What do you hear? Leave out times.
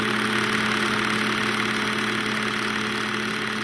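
Film projector running.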